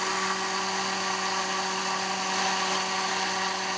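Electric blender (mixer-grinder) motor running steadily at full speed with a hum, blending strawberries and milk in its jar. It is switched off near the end and its pitch begins to fall as the motor winds down.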